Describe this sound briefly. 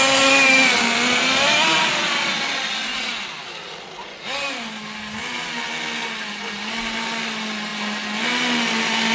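Thunder Tiger Pro-18BXS nitro glow engine of a 1/10 RC monster truck, running at a steady idle and revving in repeated surges, its pitch climbing and falling as the truck drives about.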